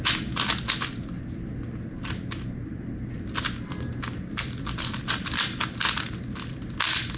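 Plastic 3x3 speedcube clicking and clacking as it is turned fast, in quick bursts of turns broken by short pauses, with the loudest burst about six and a half seconds in. A steady low hum runs underneath.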